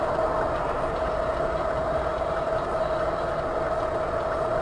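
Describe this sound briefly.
Steady running of a car engine with road noise, even in level throughout, over a constant steady hum.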